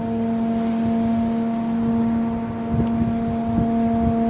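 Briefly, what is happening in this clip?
A steady drone held at one unchanging pitch with several overtones.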